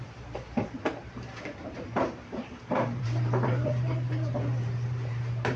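A handful of sharp knocks and clicks, the loudest about three seconds in, over a steady low hum that drops out for the first few seconds and then comes back.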